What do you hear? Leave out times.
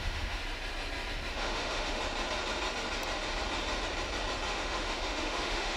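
Spirit box radio static: a steady hissing noise with a low hum underneath as the device scans for a response.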